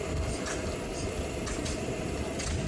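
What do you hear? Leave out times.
Early hot-bulb stationary engine being turned over by hand at its flywheel during a start attempt, with irregular sharp clicks and low, uneven thuds from the engine. It does not catch and settle into steady running.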